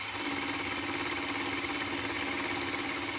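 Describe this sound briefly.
Milling machine running.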